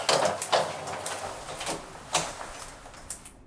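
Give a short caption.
A run of irregular clicks, knocks and rustles of footsteps, clothing and a handbag, with a door being handled as someone walks out.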